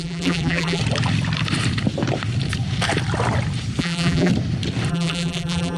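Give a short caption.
A kayak being paddled: the paddle blades dip and splash through the water, with a few sharp knocks along the way.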